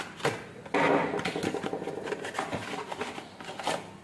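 Hands handling a plastic LED fog lamp and its packaging: a few light clicks, a sharp knock about a second in, then clattering and rustling for a couple of seconds.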